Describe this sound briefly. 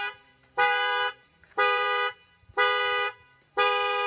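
2015 Nissan Altima's factory alarm sounding through the car horn.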